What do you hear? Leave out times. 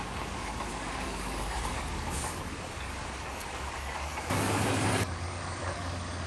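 Diesel engines of heavy earthmoving machinery running and working, the deep engine note rising and falling under load, with frequent clanks and knocks.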